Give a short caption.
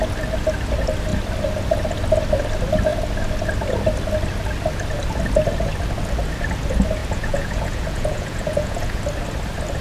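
Steady running, trickling water, heard muffled underwater in a garden fish pond.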